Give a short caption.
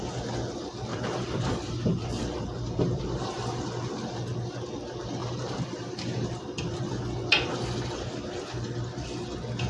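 Slotted spatula stirring cabbage and beef stew in a pot on a gas stove: soft scraping and light clicks.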